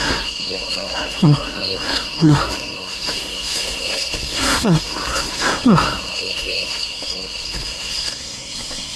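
Owl hoots in a night-forest ambience: four short calls, each dropping steeply in pitch, in two pairs about a second apart. Under them runs a steady high insect drone that cuts off near the end.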